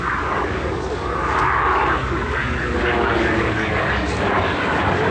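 Airplane engine droning as the plane flies past overhead, growing louder about a second in.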